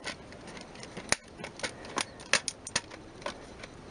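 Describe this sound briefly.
Plastic back cover of a Nook tablet being pressed onto its frame by hand: a string of irregular sharp clicks as the snap clips catch.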